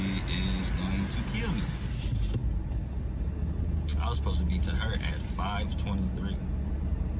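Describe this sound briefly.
Steady low rumble of road and engine noise inside the cabin of a moving car.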